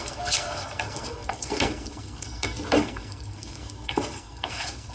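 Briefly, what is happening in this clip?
Wooden spatula stirring a chana dal and tomato curry in a steel pot: irregular scrapes and knocks against the pot over a steady sizzle from the cooking curry.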